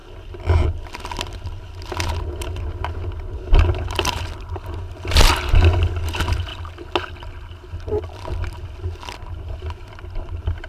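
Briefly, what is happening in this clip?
Water splashing and gurgling against the hull of a Tiwal 3 inflatable sailing dinghy under sail, over a steady low wind rumble on the microphone. Scattered sharp slaps run through it.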